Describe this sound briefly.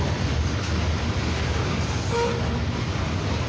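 Freight train of flatcars and covered hopper cars rolling past.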